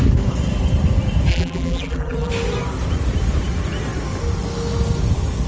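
Outdoor ambience: a steady low rumble with a few short, high chirps and faint ticks scattered through it.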